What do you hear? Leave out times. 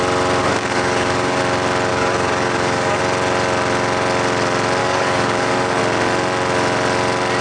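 Petrol walk-behind lawn mower engine running steadily at a constant speed.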